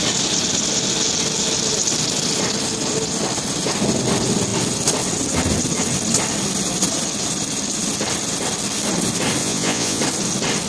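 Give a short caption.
Submerged arc welding machine running a seam under its flux, giving a steady hiss with scattered sharp clicks.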